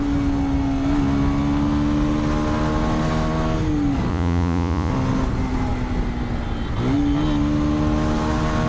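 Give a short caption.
Motorcycle with a modified exhaust accelerating.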